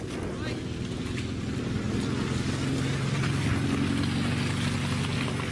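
A vehicle engine running at a steady speed, a low even drone that grows slightly louder after about two seconds, with a rushing noise over it.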